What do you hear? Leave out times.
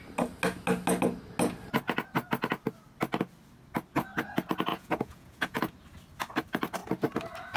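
Wooden mallet tapping a carving chisel into wood, in quick bursts of sharp knocks with short pauses between them.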